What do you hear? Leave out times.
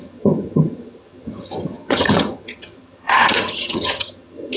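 Cardboard and paper being handled and a glue stick being used on the cardboard: scattered short rustles and scrapes with a few sharp clicks and taps.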